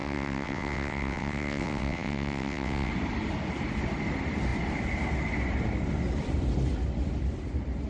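Cabin running noise of an MTR K-Train electric multiple unit under way: a steady low rumble of wheels on rail that grows a little louder in the second half, with a faint high tone that fades out about five and a half seconds in.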